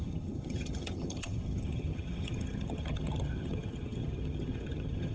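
Low rumble of wind on the microphone over a small fishing boat, with a faint steady hum. A single sharp click about a second in, with a few fainter ticks after.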